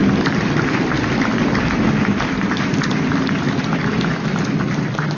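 Audience applauding: a dense patter of many hands clapping unevenly, over a low rumble.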